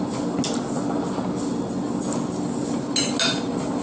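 A metal fork clinking against a ceramic bowl: one light tap about half a second in, then two sharper clinks in quick succession about three seconds in.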